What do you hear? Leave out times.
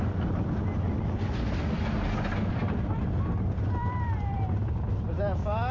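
Wind buffeting the microphone over the steady rumble of a small roller coaster car running along its track.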